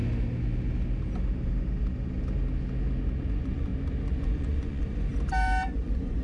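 Hino truck's diesel engine running steadily while driving, heard from inside the cab. A short single horn toot sounds about five and a half seconds in.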